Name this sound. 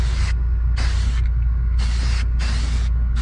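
spray paint can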